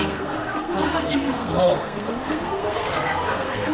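Chatter of several voices talking, with no other distinct sound standing out.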